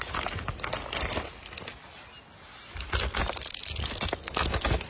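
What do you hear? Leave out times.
Candy-coated chocolates and their plastic wrapping being crushed under a car tyre: scattered sharp crackles and crunches of cracking candy shells, with crinkling packaging.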